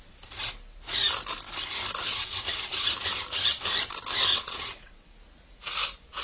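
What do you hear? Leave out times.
Small RC servos buzzing in many short spurts as they swing the foam-board plane's tail control surfaces back and forth.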